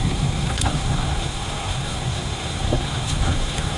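Steady low motor hum with a faint higher tone running over it, and a light click about a second in from fishing tackle being handled.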